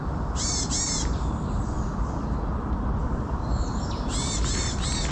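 A crow cawing: two harsh caws about half a second in, then a quicker run of three or four near the end, over a steady low rumble.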